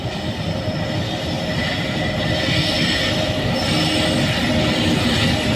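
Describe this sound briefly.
Freight train hauled by a back-to-back pair of WAG-9HC electric locomotives passing.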